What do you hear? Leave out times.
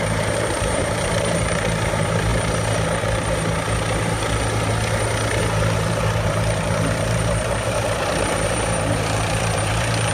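Helicopters running close by: a steady turbine-and-rotor hum with a low, even drone that does not change.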